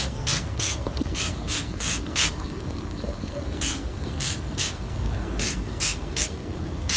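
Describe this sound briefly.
Spray bottle spritzing.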